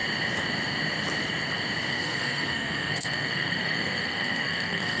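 Steady chorus of crickets and other night insects trilling at several high pitches. About three seconds in there is one sharp click as a lighter is struck.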